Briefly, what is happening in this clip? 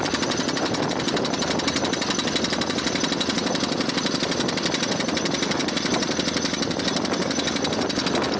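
Pneumatic down-the-hole hammer of a tracked pile-driving rig boring into the ground: rapid, steady hammering that goes on without a break.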